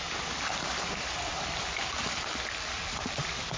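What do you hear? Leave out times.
Scattered, irregular sharp clicks and ticks over a faint steady outdoor background.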